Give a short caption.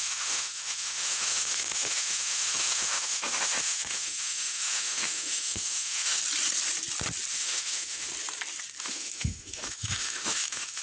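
Dry leaf litter, twigs and grass rustling and crackling in many small snaps, from footsteps through undergrowth and dry grass being pulled by a gloved hand.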